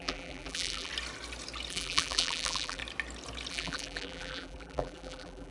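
Hot rendered duck fat poured from a pot through a fine metal mesh strainer, a splashing, trickling pour with small taps as the cracklings drop into the mesh. It starts about a second in and dies away near the end.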